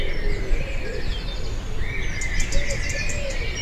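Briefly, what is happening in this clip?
Birds chirping and singing in a dense chorus, many quick overlapping calls and trills, with a lower-pitched call repeating over and over beneath them.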